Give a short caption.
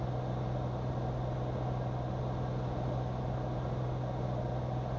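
Steady in-flight cabin drone of a Cirrus SR22's six-cylinder engine and propeller, a constant low hum over a rushing noise that does not change.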